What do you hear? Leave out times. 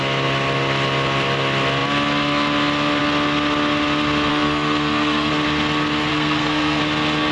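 1957 Kiekhaefer Mercury Mark 75 straight-six two-stroke outboard running hard under way.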